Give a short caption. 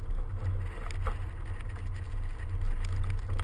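BMW 335d driving on a snow-covered course, heard from a camera mounted low on the car's side: a heavy, steady wind and road rumble, with a few sharp knocks.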